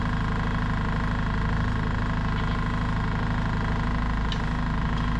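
Central Machinery 16-inch variable-speed scroll saw running unloaded at its fast setting, a steady, even mechanical hum of the motor and reciprocating blade.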